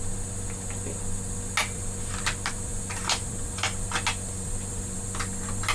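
Sharp clicks from an Armscor air rifle being handled and its reconditioned safety and trigger worked, about a dozen scattered clicks, with a louder knock at the end. A steady low hum runs underneath.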